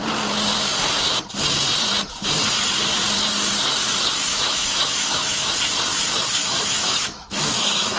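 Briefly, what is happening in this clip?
Pressure washer jet blasting onto concrete paving slabs.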